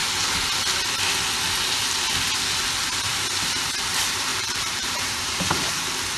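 Minced meat with chopped tomatoes and peppers sizzling steadily in a frying pan while it browns, stirred with a wooden spoon that makes faint scraping clicks against the pan.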